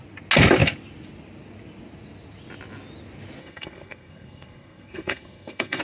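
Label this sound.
speargun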